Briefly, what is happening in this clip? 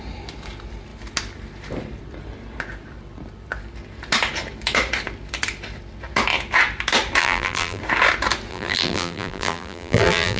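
Cooked lobster shell being cracked and broken apart by hand.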